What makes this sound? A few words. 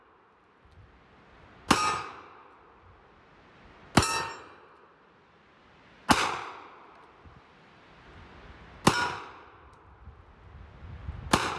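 revolver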